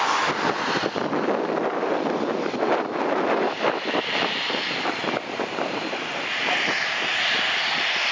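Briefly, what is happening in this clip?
Propeller aircraft engines running, swelling and fading in loudness over a constant noisy rush.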